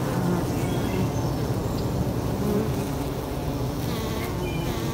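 A mass of honey bees buzzing, a faint steady hum.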